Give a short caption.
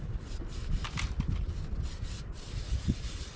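Continuous rubbing and scraping sounds, with low rumbling gusts of wind on the microphone.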